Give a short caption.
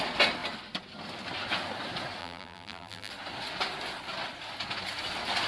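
Scrap-handling excavator with a grapple grabbing scrap steel off a trailer: a steady engine hum under metal scraping, crunching and clanking.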